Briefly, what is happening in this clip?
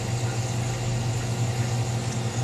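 Steady low hum of a running aquarium pump, with an even hiss over it.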